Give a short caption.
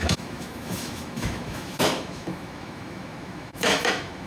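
Kitchen handling noises: rustling and short knocks as gold kiwifruit and a knife are handled on a cutting board on a countertop.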